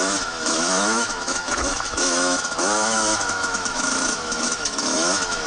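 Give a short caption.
Two-stroke dirt bike engine (Suzuki RM125) being ridden over a trail, its revs rising and falling over and over as the throttle is worked, with scattered short knocks and rattles.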